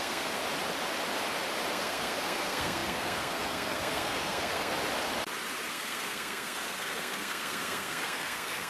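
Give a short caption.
A river in spate after heavy overnight rain, fast muddy water rushing steadily over its bed.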